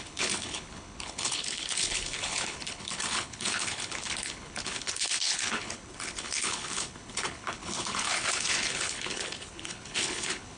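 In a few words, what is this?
plastic bag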